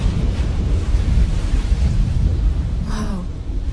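A deep, low rumble that slowly fades, with a brief voiced murmur about three seconds in.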